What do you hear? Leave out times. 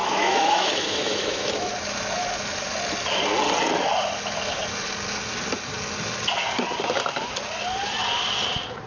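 Small battery-driven motor of an infrared remote-controlled Beyblade top (IR Control Galaxy Pegasus) running as it spins in a plastic stadium, a steady whir, with voices over it.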